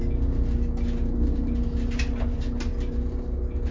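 Coach engine and drivetrain running at low speed during a tight turn, heard from the driver's seat: a steady low rumble with an even hum, and a few faint clicks.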